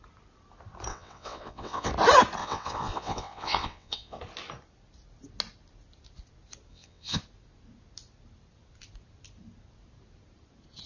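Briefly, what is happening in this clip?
Hands handling small plastic squeeze tubes.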